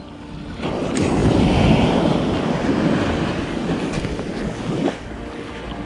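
Surf washing up a sandy beach: a wave swells in about a second in and drains away, with wind buffeting the microphone. A sharp click at the start and another about five seconds in.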